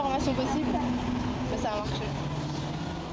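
People's voices in short bursts of talk over the steady hum of street traffic, the whole sound gradually fading out towards the end.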